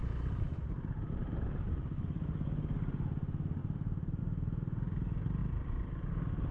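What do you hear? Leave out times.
Motorcycle engine running steadily at low road speed, heard from on board the bike, with tyre and road noise from a rough gravel surface.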